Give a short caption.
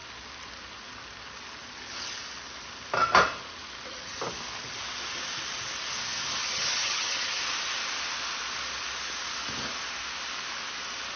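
Cabbage and potato sabzi sizzling steadily in a frying pan as it is stirred and turned with a metal spoon, with small ticks of the spoon against the pan.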